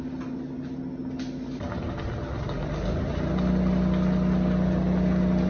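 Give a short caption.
A steady machine hum, with scattered light clicks and knocks of a ladle and vegetables against a metal cooking pot.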